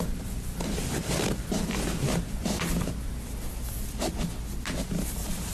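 Soft rubbing and shuffling of hands working a person's sock-covered feet and toes during a chiropractic foot adjustment, with a few faint, short clicks.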